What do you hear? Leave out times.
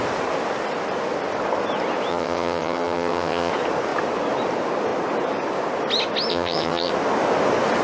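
Wind rushing through a bamboo grove.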